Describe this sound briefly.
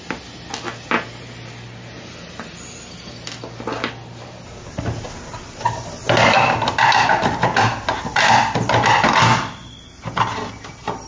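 Pressed-steel Tonka toy truck parts being handled and pried apart with a tool on a workbench: irregular metal clinks and knocks.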